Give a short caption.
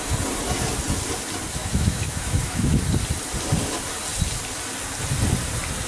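Steady hiss of water jets from a PVC-pipe wash wand fed by a garden hose, spraying against a vehicle's underside and roof.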